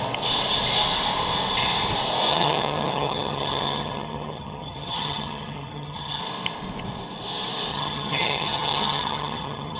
Salida al puerto con materiales un día de tormenta - contact microphone
1 April 2013, 12:33